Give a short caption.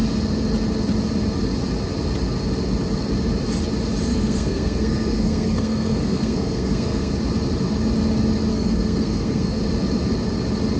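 Steady low rumble of airliner cabin noise from jet engines idling while the aircraft stands on the ground, with a faint steady whine.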